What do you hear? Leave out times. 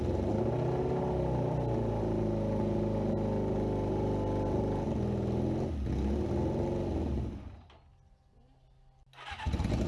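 Suzuki GS550 air-cooled inline-four engine running with the revs rising and falling.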